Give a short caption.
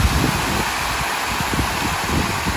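Fountain jets splashing down into a shallow basin, a steady rushing hiss of water.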